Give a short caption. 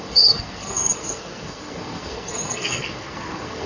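Small bird chirping faintly: a few single high chirps.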